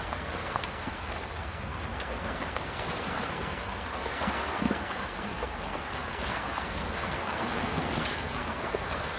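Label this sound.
lake waves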